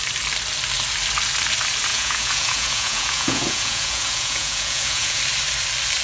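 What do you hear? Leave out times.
Wet blended onion, garlic and ginger paste hitting hot oil in a wok.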